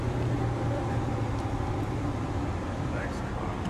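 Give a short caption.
Steady road and engine drone heard from inside a car cruising at freeway speed, low and even throughout.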